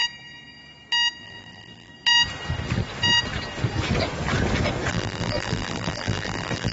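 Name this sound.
timer beep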